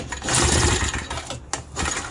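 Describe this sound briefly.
Irregular clicks, knocks and clatter of metal parts on a small two-stroke engine being handled on a workbench.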